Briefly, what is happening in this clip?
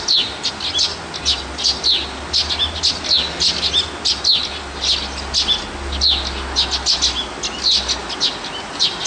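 Eurasian tree sparrows chirping.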